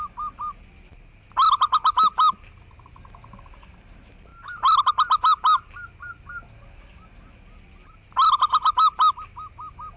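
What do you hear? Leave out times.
Zebra doves (perkutut) cooing.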